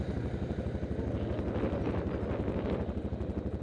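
Single-cylinder four-stroke ATV engine idling with a fast, even putter. A rougher, brighter noise rises over it from about a second in until about three seconds in.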